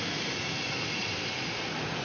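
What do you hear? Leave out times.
Stainless-steel strawberry bubble washing machine running: its bubble generator churns the water in the tank while the spray-bar nozzles hiss, making a steady rushing noise with a faint low hum beneath.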